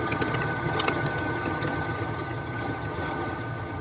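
A few faint computer keyboard keystrokes, scattered clicks in about the first two seconds, then only a faint steady hum.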